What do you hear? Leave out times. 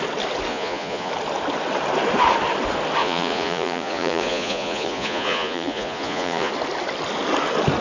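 Sea water washing against rocks, a steady wash with a few faint knocks scattered through it.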